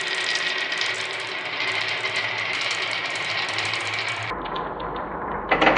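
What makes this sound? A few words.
marbles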